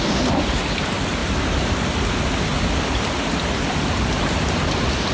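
Hurricane rain driven by strong wind: a steady, even hiss with a few faint ticks of drops.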